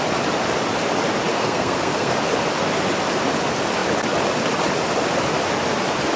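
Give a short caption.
Rushing water of a small rocky mountain stream.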